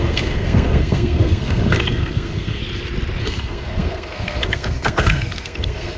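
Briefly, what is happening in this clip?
Wind buffeting a bicycle-mounted action camera's microphone, over the rumble and rattle of the bicycle rolling on rough concrete lanes.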